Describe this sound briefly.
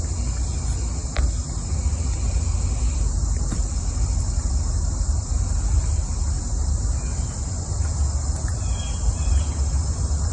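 A duck quacking.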